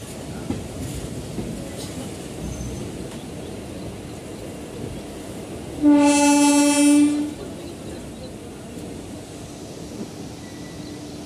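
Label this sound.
train horn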